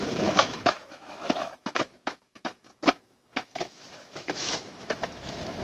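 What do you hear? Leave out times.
Skateboard wheels rolling on asphalt.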